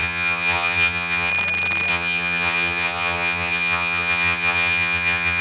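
Piper Tomahawk's four-cylinder Lycoming engine and propeller running at full takeoff power, a steady drone heard inside the cockpit, with a steady high-pitched whine over it.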